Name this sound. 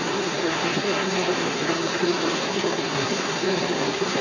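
aquarium filter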